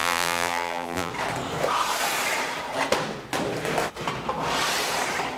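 Steel scribe drawn along the edge of a sheet-metal blank, scratching a marking line one inch in: a long rasping scrape with a few light clicks, broken briefly near the end.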